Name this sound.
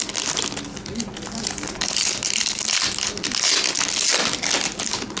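foil wrapper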